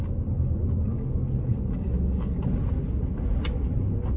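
Steady low rumble heard inside a car, with a few faint clicks near the end.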